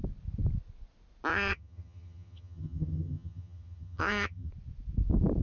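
Hunter's duck call blown in short single quacks about every two seconds, to draw ducks in. A low rumbling noise on the microphone runs between the calls.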